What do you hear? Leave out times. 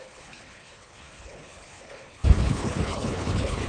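A small mountain creek running and trickling over rocks, a steady rush of water.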